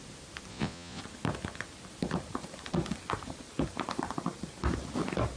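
Irregular soft clicks and rustles of a hand rubbing and scratching a cat through its fleece jumper, several a second, with a few louder thumps.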